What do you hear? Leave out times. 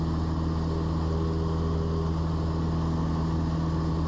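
Cessna 172's piston engine and propeller droning steadily in flight, heard from inside the cabin, with a hiss of air over the airframe.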